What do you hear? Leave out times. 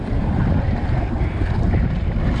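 Steady wind buffeting the microphone, with sea water slapping and washing against the hull of a small boat.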